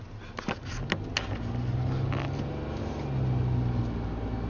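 Car heard from inside the cabin: a few sharp clicks and creaks about a second in, then a steady low engine hum that grows louder as the car drives on.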